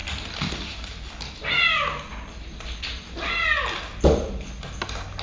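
A kitten meowing twice, each meow falling in pitch, about one and a half seconds in and again about three and a half seconds in. Light taps throughout and one sharp knock just after the second meow.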